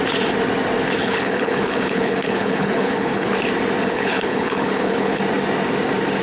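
Steady low hum with a handful of faint, scattered clicks and light handling noises as a hot glue gun lays a bead of glue on the back of a small ornament.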